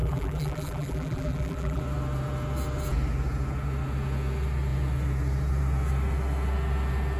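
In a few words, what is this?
asphalt finisher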